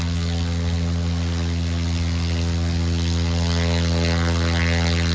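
The Sherwood E-KUB's electric motor and propeller running at a steady speed: an even, low-pitched hum.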